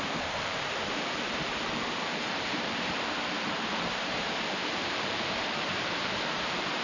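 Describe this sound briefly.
Underground waterfall pouring into a pool: a loud, steady rush of water, running high with snowmelt.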